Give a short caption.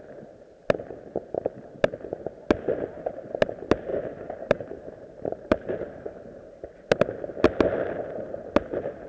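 New Year fireworks going off: a steady crackle and rumble of many fireworks.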